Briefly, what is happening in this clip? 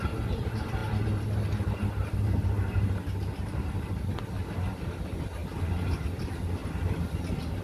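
Foden steam wagon running slowly on the road, a steady low mechanical rumble with a quick regular engine beat, heard from onboard behind the cab.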